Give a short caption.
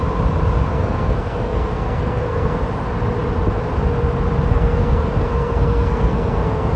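Highway driving noise from a moving vehicle: wind buffeting the microphone over a steady road and tyre drone, with a constant humming tone.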